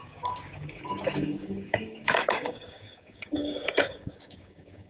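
A few short, sharp clicks of a computer mouse and keyboard as text is pasted into a document, with faint low sounds between them.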